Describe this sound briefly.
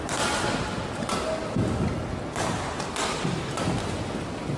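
Badminton rally.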